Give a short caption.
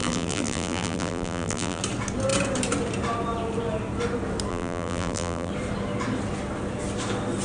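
Wire whisk beating a thick yogurt and spice paste in a ceramic bowl.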